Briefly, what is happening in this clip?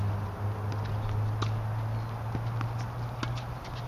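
Tennis balls struck by rackets and bouncing on a hard court during a rally: a dozen or so sharp, irregularly spaced pops over a steady low rumble.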